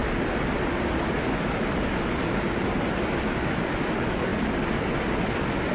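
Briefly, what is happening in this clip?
Steady rushing noise with no rhythm or pitch, even across the range.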